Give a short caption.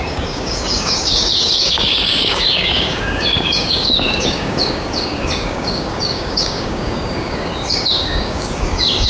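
Songbirds singing: phrase after phrase of quick, high repeated notes, several songs overlapping, over quiet background noise.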